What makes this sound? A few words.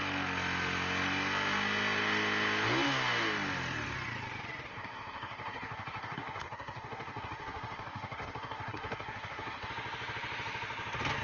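motorcycle engine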